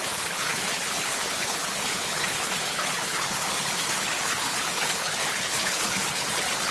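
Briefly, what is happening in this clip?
Small mountain stream cascading over rocks into a foaming pool: steady, unbroken rushing and splashing of water.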